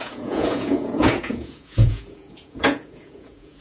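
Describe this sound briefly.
Kitchen handling noises.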